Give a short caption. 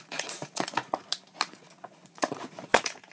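Plastic packaging crinkling and tearing as Beyblade parts are unwrapped: irregular crackles and rustles throughout.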